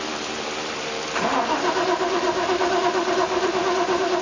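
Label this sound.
engine starter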